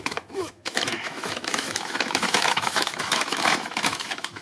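Brown kraft packing paper crinkling and rustling as hands dig through a cardboard box. A few separate crackles come first, then a dense, continuous crackle starts about a second in.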